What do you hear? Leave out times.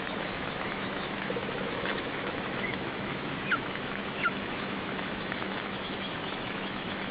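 Steady outdoor hiss with a faint low hum, dotted with a handful of short, high chirps and ticks.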